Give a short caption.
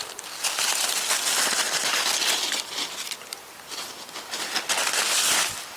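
Dry fallen oak leaves rustling and crackling in bursts as they are disturbed.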